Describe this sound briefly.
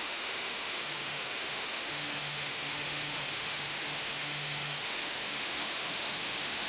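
Tall waterfall splashing down a rock cliff face: a steady rushing hiss of falling water.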